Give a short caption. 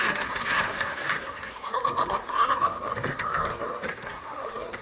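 A flock of laying hens clucking and chattering continuously.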